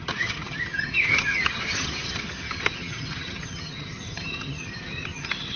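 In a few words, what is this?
songbird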